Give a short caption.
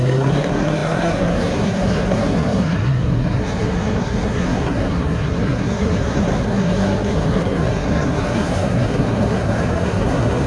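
Kawasaki Versys 650 parallel-twin with a Giannelli aftermarket exhaust, accelerating hard through the gears.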